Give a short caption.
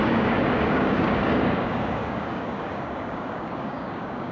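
A distant passing vehicle.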